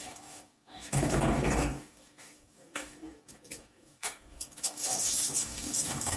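A big kitchen knife slitting the packing tape along the seam of a large cardboard box, a scratchy hiss of cutting tape in the last couple of seconds. About half a second in there is a loud, short scraping rustle, and about halfway through a single sharp click.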